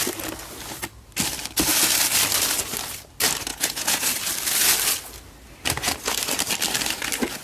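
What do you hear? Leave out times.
Tissue paper and a plastic bag lining a shoebox crinkling and rustling as hands open the box, push the wrapping aside and lift out a shoe.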